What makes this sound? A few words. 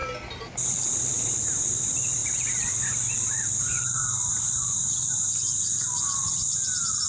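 insects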